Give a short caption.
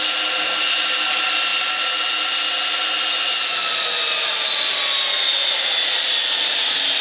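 Pratt & Whitney PW4000-series turbofans of an Airbus A330 idling with a steady whine over a drone.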